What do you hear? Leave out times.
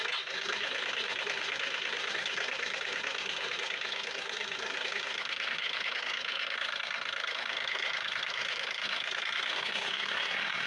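Jinma 284 tractor's diesel engine running steadily with a fast, even clatter.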